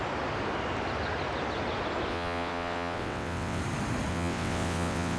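Steady outdoor background hiss with no clear single source; it turns brighter and hissier about three seconds in.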